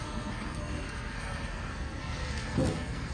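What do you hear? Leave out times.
Split hickory firewood pieces knocking together as they are lifted off the load: a few short wooden clunks.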